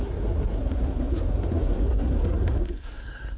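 A person blowing hard into the embers of a small campfire to rekindle it, the air rushing loudly. The blowing breaks off for a breath about two and a half seconds in and then starts again, with faint crackles from the fire.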